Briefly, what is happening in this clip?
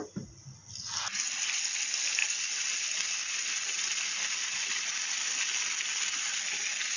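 Whole tilapia going into hot cooking oil in a frying pan: after a near-quiet start with a couple of faint clicks.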